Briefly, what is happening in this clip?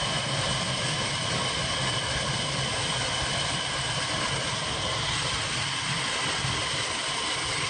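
Large belt-driven band saw, powered by a Ruston Hornsby diesel engine, running steadily as a wooden beam is fed through the blade.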